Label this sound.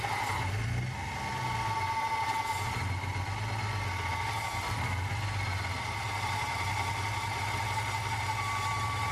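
car engine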